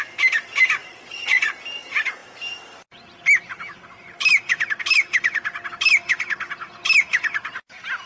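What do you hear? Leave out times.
Grey francolin calling loudly: rapid, repeated series of short falling notes, given in about five bouts with brief pauses between them.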